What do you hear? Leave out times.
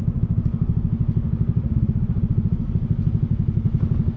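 1970 Honda SS50's 49cc single-cylinder four-stroke engine putting along at low revs, a steady, fast, even pulse.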